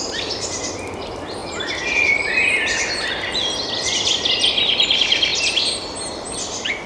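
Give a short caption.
Several birds chirping and singing together in quick, overlapping trills and short whistles, over a faint steady background hiss.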